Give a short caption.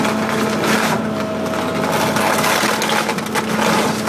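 2003 John Deere 230 LC excavator's diesel engine running steadily under hydraulic load, heard from the operator's cab, its pitch lifting briefly several times. Scattered sharp cracks and crunches come from the motorhome's roof and walls as the bucket tears into the body.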